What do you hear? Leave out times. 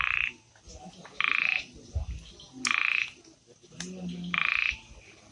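A narrow-mouthed frog calling with its throat sac inflated.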